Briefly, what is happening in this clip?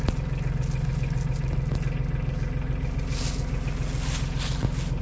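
Tractor engine idling steadily, with a few light metallic clinks of swing chain being handled.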